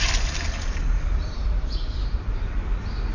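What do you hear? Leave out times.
A click.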